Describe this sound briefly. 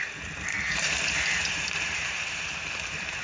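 Lachha pakoras (grated potato in gram-flour batter) deep-frying in hot ghee in an iron kadhai.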